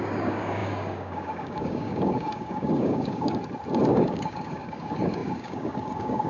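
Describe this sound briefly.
Headwind buffeting the microphone of a camera on a moving bicycle, with motor vehicles overtaking close by.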